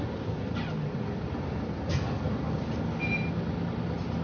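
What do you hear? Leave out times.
Cabin sound of a MAN NL323F (A22) Euro 6 city bus under way: a steady diesel engine hum with drivetrain whine and road noise.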